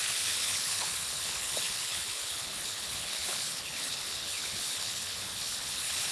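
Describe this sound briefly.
Steak sizzling in a hot cast-iron skillet over a wood fire.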